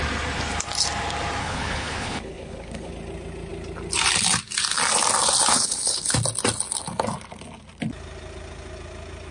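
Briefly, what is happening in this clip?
Car tyre rolling over and crushing pine cones.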